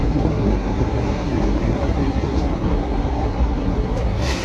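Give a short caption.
Diesel locomotive engine running steadily at low speed, around 400 RPM, during a load test.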